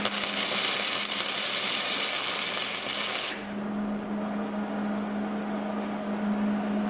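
Angle grinder with a flap disc grinding a small chrome-plated steel flange flat, for about three and a half seconds. Then the sound changes to quieter welding noise over a steady hum as the plate's centre hole is welded shut, stopping just before the end.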